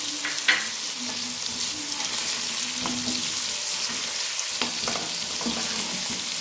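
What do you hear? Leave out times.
Chicken pieces with onion and spices frying in a metal pan with a steady sizzle, while a slotted spatula stirs and scrapes them off the bottom, where they have begun to stick.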